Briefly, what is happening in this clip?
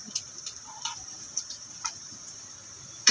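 Metal kitchen tongs clicking and tapping as they handle pieces of freshly fried fish on a paper towel: scattered sharp ticks.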